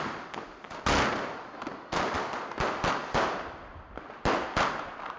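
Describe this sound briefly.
New Year's fireworks and firecrackers going off in quick, irregular succession, sharp bangs overlapping one another.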